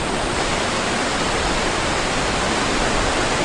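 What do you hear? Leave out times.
Water pouring over a multi-tiered rock spillway waterfall close to the microphone.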